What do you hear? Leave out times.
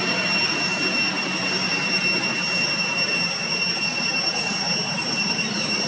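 Steady outdoor background noise: a broad, even rushing sound with a constant thin high-pitched whine over it.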